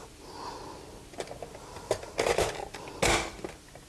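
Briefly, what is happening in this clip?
Plastic push-down vegetable dicer clacking as its lid is pressed down to force raw potato slices through the blade grid. Several sharp knocks.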